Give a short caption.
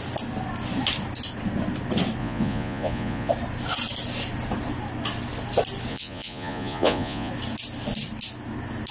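Pink plastic toy scissors from a doctor play set worked by hand, their plastic blades and handles clicking.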